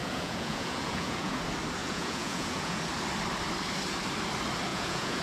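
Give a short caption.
Waterfall pouring and splashing in a steady rush.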